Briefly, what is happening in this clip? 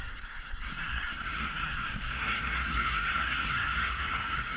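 Mountain bike running fast downhill on a dirt trail: wind buffeting the bike-mounted camera's microphone as a constant low rumble.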